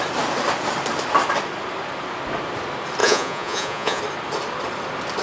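Lumps of burning charcoal clinking and knocking against one another and the stove as a hand shifts them in a charcoal pot stove. The clinks come irregularly over a low steady hiss.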